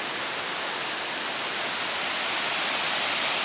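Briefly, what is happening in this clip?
Steady rushing of the Probiy waterfall on the Prut river.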